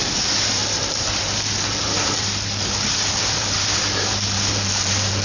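Black plastic garbage bag full of moist wheat bran rustling and crinkling as it is handled, pressed to push the air out and tied off. A low steady hum runs underneath.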